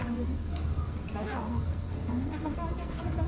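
Voices talking at a dining table over a steady low hum of restaurant ventilation.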